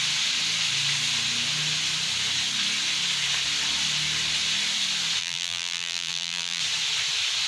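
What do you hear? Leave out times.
Chicken pieces searing in hot cooking oil in a pan, a steady loud sizzle that carries on unbroken.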